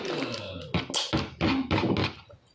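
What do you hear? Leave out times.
Eating sounds: a brief soft slurp of noodles.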